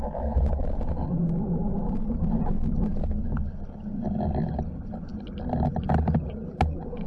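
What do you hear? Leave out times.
Muffled water swirling and rumbling, heard through an underwater camera housing, as a spearfisher swims and fights a speared mullet on the line. Scattered clicks and knocks of gear run through it.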